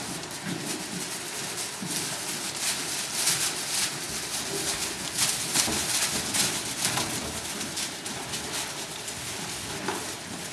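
Young Cormo lambs' hooves rustling and pattering in straw bedding as they scamper about, an irregular scatter of light crunches and clicks, busiest in the middle.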